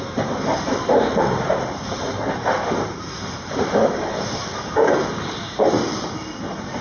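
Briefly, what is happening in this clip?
Two men grappling on foam gym mats: irregular scuffs, shuffles and thumps of bodies and limbs shifting and landing on the mats, coming in uneven bursts.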